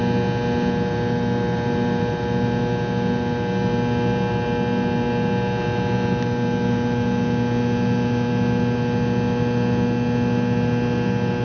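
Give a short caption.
Rear-mounted Pratt & Whitney JT8D turbofans of a McDonnell Douglas MD-88 running at climb power, heard inside the cabin next to the engine.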